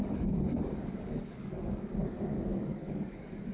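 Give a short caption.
Rolling thunder rumbling low.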